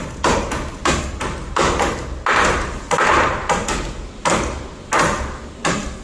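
Hammers driving nails through 2x3 timber purlins into wooden roof rafters: a steady run of sharp blows, about two a second, from more than one hammer.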